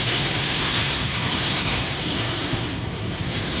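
Ocean drum being slowly tilted, the beads inside rolling across the drumhead in a soft hiss like surf on a shore, easing a little and then swelling again near the end.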